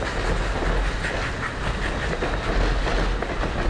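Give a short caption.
Canadian National Mikado (2-8-2) steam locomotive No. 3254 working hard as it passes, its exhaust chuffing in a quick, even beat.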